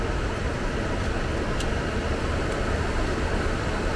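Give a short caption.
Steady low rumble of airflow and engine noise heard inside the flight deck of a Boeing 747 in flight on approach.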